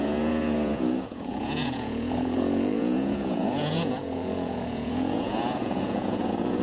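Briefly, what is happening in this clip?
KTM enduro motorcycle engine revving up and down again and again under load as the bike works up a steep rocky climb, with a few brief knocks.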